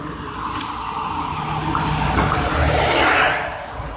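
A car passing on the street beside the sidewalk: its tyre and engine noise grows steadily, is loudest a little after three seconds in, then quickly fades.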